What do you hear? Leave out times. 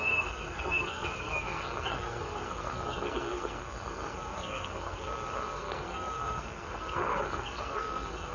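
Outdoor natural ambience: a steady high-pitched insect drone, with short bird chirps here and there and a few brief rustling clicks.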